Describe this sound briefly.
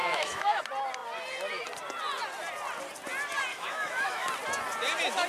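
Many voices of parents and players shouting and calling at once across a youth soccer field, none of it clear enough to make out as words. A few short sharp knocks come through the voices.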